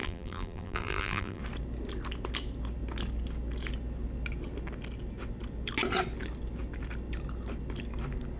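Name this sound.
chewing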